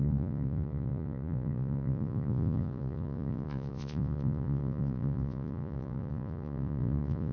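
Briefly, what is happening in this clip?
Steady low road and engine rumble heard inside a moving car's cabin, with a constant low hum and a few brief clicks.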